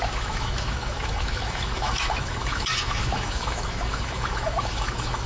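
Wild turkeys feeding: small pecking and scratching ticks over a faint steady hiss, with two sharp taps a little under a second apart about two seconds in.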